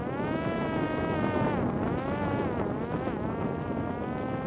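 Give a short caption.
Parrot Disco flying-wing drone's electric motor and pusher propeller whining.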